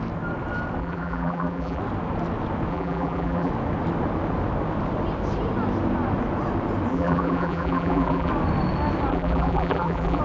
Berlin: Vermessungspunkt Friedel- / Pflügerstraße - Klangvermessung Kreuzkölln ::: 28.01.2011 ::: 17:06
Berlin, Germany